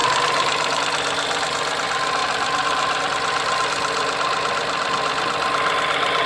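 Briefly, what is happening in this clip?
Tata Ace Gold BS6 mini-truck's newly fitted engine idling steadily.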